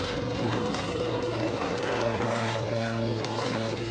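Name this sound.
helicopter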